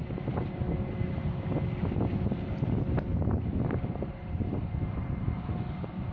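Steady engine drone from a boat on open water, under wind buffeting the microphone, with short knocks now and then.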